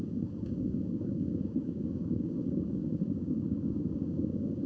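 Distant Soyuz-2.1a rocket in powered ascent, a steady deep rumble with nothing above the low range.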